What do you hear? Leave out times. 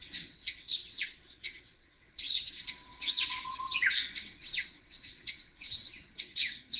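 Small birds chirping busily and continuously in short, high chirps. Now and then a lower, slightly rising whistle sounds.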